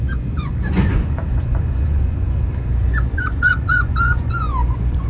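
Puppy giving a quick run of about six short, high-pitched yips or whimpers, the last one sliding down in pitch, after a few fainter ones about half a second in.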